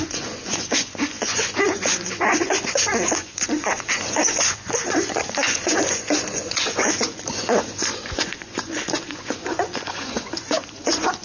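Newborn puppies suckling at their mother's teats: a run of irregular short wet clicks, with small whimpers and squeaks among them.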